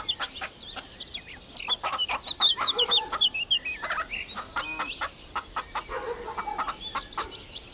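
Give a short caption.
A flock of chickens clucking, with many birds calling over one another in quick short notes.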